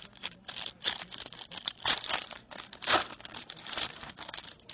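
Foil wrapper of a 2013-14 Crown Royal hockey card pack being torn open and crinkled by hand: a dense run of crackling, loudest about two and three seconds in.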